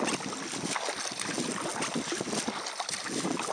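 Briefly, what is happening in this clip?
Kayak paddle strokes.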